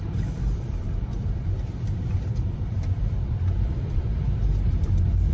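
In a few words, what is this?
car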